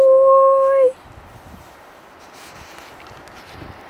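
A dog gives one steady, high whine about a second long at the start, holding one pitch throughout.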